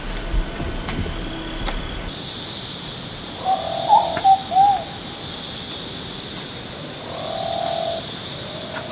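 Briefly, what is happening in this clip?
Rainforest ambience.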